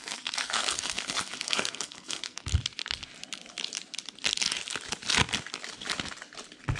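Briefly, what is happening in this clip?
Plastic wrappers of baseball card packs being torn open and crumpled, a continuous crinkling rustle with a few soft knocks.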